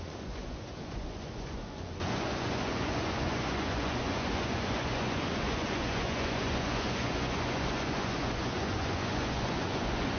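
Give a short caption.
Waterfall rushing steadily, heard close and loud.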